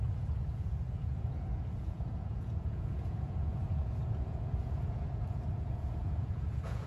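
A bumboat's diesel engine rumbling low and steady as the boat comes in slowly, with a faint steady whine above it. A brief higher sound cuts in near the end.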